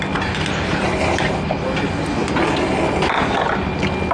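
Metal spoon scraping and clinking against a metal naengmyeon bowl while mixing spicy cold noodles with their sauce. The sound comes as scattered short scrapes, with a louder cluster about three seconds in.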